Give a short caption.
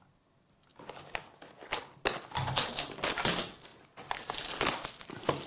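Plastic wrap on sealed trading-card hobby boxes crinkling and crackling in irregular bursts as hands handle the boxes.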